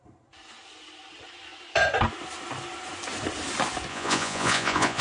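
A sharp knock about one and a half seconds in, then a paper bag of plain flour being handled and tipped into a plastic mixing bowl, its paper crinkling in a run of sharp crackles near the end.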